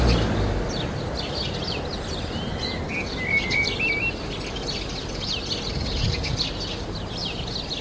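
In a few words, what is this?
car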